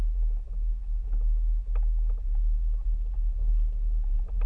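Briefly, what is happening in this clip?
Mercedes-Benz ML350 BlueTec 4Matic SUV driving on a gravel and dirt track: a steady, deep rumble from the moving vehicle, with scattered small clicks and knocks of stones under the tyres.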